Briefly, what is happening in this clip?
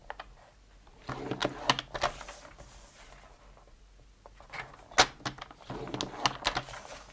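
A paper trimmer's scoring blade is drawn along white cardstock to score fold lines on all four sides, giving several short sliding scrapes. Sharp clicks and knocks come in between as the card is repositioned and turned in the trimmer.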